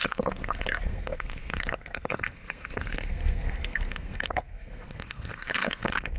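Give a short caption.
Sea water sloshing and splashing around a camera dipped in and out of the water beside the boat's hull: irregular sharp splashes over a low rumble.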